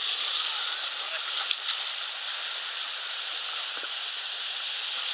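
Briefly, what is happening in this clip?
Rushing whitewater in a concrete slalom channel, a steady hiss of running and breaking water.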